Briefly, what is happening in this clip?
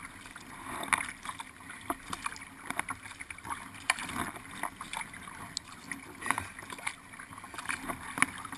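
Creek water splashing and lapping along the hull of a paddled racing boat under way.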